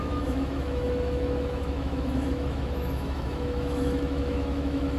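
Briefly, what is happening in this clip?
Diesel semi truck's engine running steadily at low speed as it tows a house-moving trailer: a continuous deep rumble with a steady hum.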